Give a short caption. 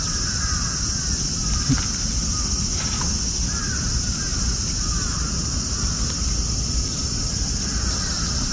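Steady high-pitched insect drone with a continuous run of short repeated chirping calls.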